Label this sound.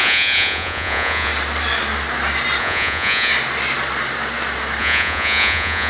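bird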